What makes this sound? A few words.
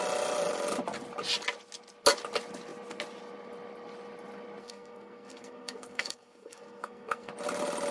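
sewing machine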